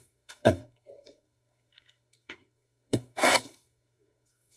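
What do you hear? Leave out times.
Hand tools working small wooden kumiko strips.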